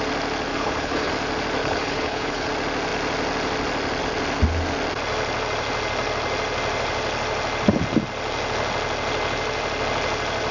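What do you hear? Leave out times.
Portable band sawmill's engine running steadily.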